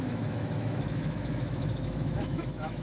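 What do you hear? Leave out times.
Camper van engine running steadily at low speed with road noise, heard from inside the cab as a constant low drone.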